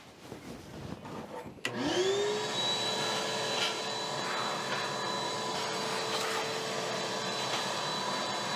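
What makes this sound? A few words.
electric motor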